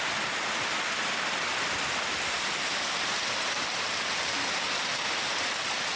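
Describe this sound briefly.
Steady rain falling, an even hiss that eases slightly over the stretch.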